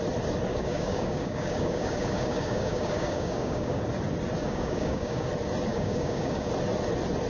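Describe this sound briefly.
Skateboard wheels rolling fast on asphalt: a steady, unbroken rumble, mixed with wind noise on the microphone at speed.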